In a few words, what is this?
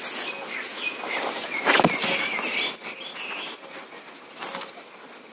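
bird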